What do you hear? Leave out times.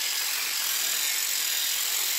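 Angle grinder fitted with a hook-and-loop sanding pad, running steadily while it sands a wooden board.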